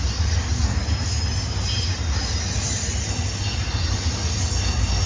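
BNSF intermodal freight train's trailer-carrying flatcars rolling past at close range: a steady, loud low rumble of steel wheels on rail, with high-pitched wheel squeal coming and going.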